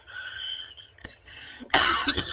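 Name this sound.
cough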